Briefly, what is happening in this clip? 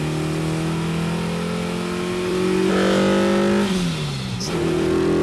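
Tuned Honda Integra DC2's VTEC-equipped B20B four-cylinder engine under way, revving up and falling back sharply at gear changes several times.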